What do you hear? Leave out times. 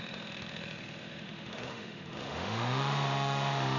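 Two-stroke chainsaw cutting into the base of a dead chestnut tree.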